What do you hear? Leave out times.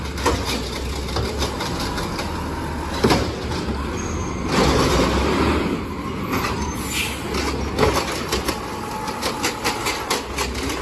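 Peterbilt 520 automated side-loader garbage truck running on natural gas, its engine humming steadily while the hydraulic arm grips, lifts and dumps wheeled carts, with repeated clanks from the arm and carts.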